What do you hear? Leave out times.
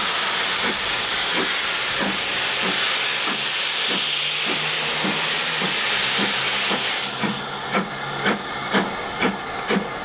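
Steam locomotive moving off.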